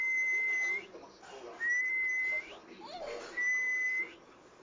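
A high, steady whistle-like tone, each one lasting just under a second and flicking up in pitch at its end, repeating about every two seconds.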